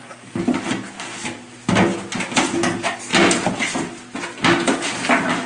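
Parts of an old wringer washing machine being handled and moved: a few separate knocks and clunks with rubbing in between, the loudest knock about three seconds in.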